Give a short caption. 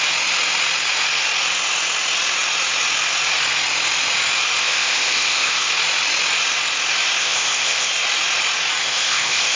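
Electric angle grinder running steadily, its pink abrasive disc pressed flat against a steel karambit blade to grind and sand the blade's face.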